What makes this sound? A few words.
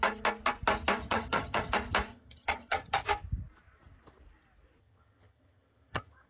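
knocking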